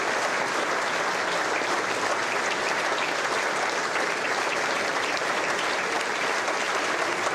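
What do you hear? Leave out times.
Audience applauding, many people clapping at an even level with no let-up.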